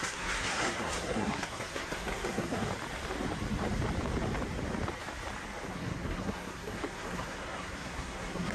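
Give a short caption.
Wind and road noise inside a BMW sedan at highway speed: a steady rushing roar with a heavy low rumble that swells and eases as the wind buffets the microphone.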